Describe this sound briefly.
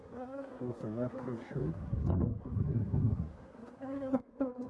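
Honeybees buzzing in a steady, loud hum over an open hive crowded with bees. A few sharp knocks come from the wooden frames being handled.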